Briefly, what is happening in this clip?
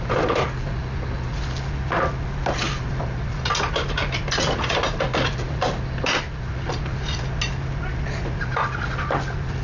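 Steel sawmill parts clanking and clicking as the support legs are raised and latched, over a low engine hum.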